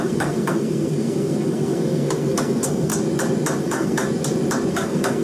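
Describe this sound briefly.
Hand hammer striking red-hot 1084 carbon steel on an anvil.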